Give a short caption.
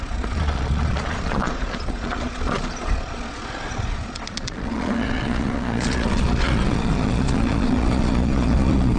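Polygon mountain bike being ridden along a dirt singletrack trail.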